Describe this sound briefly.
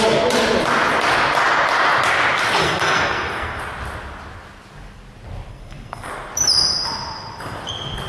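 Table tennis rallies: the ball clicking in quick succession off bats and table, in three rallies, with short high squeaks between points. The strokes sound hollow and echoing in the large hall.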